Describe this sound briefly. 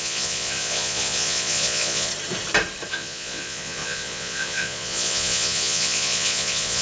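A steady hissing rush in a kitchen, with scattered clinks and knocks of dishes and utensils being handled.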